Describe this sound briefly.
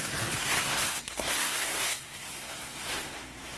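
Foil trading-card pack wrappers crinkling and crumpling in the hands, in irregular bursts.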